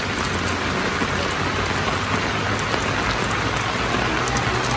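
Heavy rain falling steadily, an even hiss with scattered ticks of individual drops.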